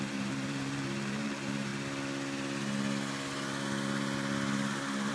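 Engine-driven inflator fan running steadily at one speed, a constant engine hum under a rush of blown air, as it cold-inflates a hot air balloon envelope.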